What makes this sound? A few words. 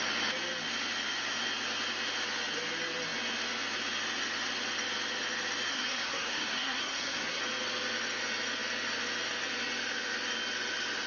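metal lathe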